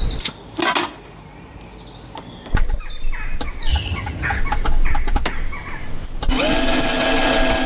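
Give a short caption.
Cordless drill boring through the thin sheet-metal lid of a storage box.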